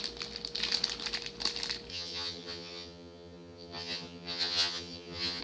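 Plastic zip-top bag of shredded cheese crinkling and rustling in short, irregular bursts while cheese is handled and spread by hand, with a quieter stretch about halfway through.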